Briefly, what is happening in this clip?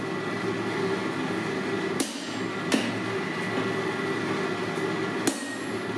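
Hand hammer striking an H13 hammer-eye punch held in tongs, driving it into a red-hot steel block on an anvil.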